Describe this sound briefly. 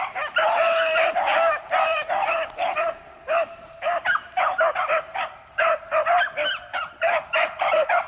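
A pack of beagles baying and barking without a break, many voices overlapping in quick cries: the hounds giving tongue as they run a rabbit.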